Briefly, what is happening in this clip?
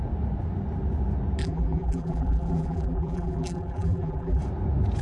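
Steady low rumble of road and engine noise inside a car's cabin, with a few scattered sharp clicks.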